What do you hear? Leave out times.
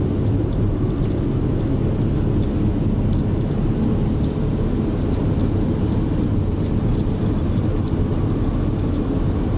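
Inside a moving minibus: the engine and tyres make a steady low rumble.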